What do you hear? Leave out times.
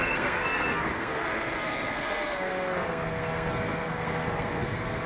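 Custom-wound 1600kv brushless motor and propeller of a small FPV model plane running with a steady whine over a rush of wind noise.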